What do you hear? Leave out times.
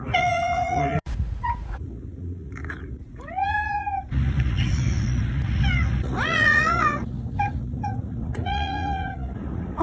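Domestic cat meowing again and again: about a dozen separate meows of varied length and pitch, some rising and falling, with short pauses between them.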